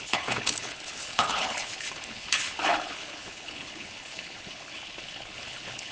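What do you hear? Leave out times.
An egg frying in hot oil in a steel wok.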